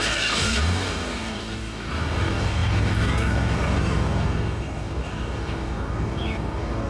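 A car engine running, its low hum growing louder about two seconds in as the car pulls away.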